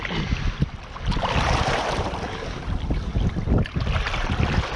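Shallow surf sloshing and splashing around a bull shark held in the shallows, louder for a second or so about one and a half seconds in, with wind buffeting the microphone.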